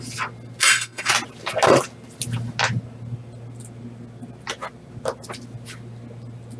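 A handful of sharp clicks and short rustles from objects being handled, the loudest two about a second apart near the start, over a low steady hum.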